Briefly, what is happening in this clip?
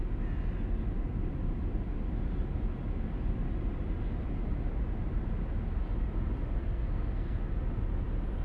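Steady low rumble of the ferry Mega Express's diesel engines, with a faint even machinery drone, as the ship comes in under its own power.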